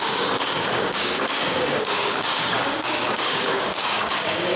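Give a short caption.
Table tennis rally.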